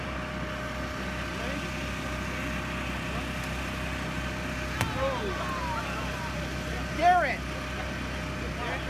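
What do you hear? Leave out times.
Steady drone of the electric blower that keeps an inflatable arena pumped up, with a constant whine.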